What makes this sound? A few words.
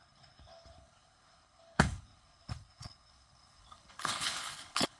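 knocks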